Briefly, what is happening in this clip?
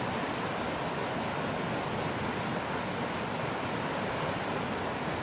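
Fast river water rushing over rapids: a steady, unbroken rush of whitewater.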